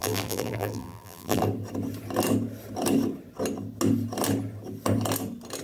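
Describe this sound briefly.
A wrench tightening the flexible supply-hose nut on a chrome angle stop valve under a washbasin.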